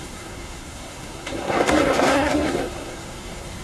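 Longarm quilting machine running briefly for about a second and a half, starting about 1.3 seconds in, stitching in place to lock the stitches at the start of a line of quilting.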